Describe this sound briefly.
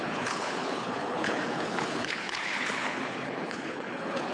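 Ice hockey play: skate blades scraping the ice under a steady hiss.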